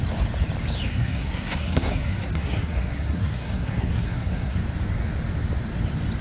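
Outdoor ambience: a steady low rumble of wind on the microphone, with a few short bird chirps about one and a half seconds in.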